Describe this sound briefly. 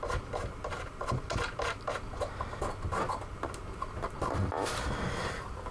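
Small, irregular clicks and scrapes of fingers turning a plastic tilt-adjustment screw into the underside of a plastic portable LED projector, with a couple of louder handling knocks.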